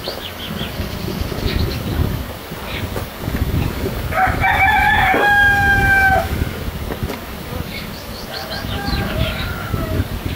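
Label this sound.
rooster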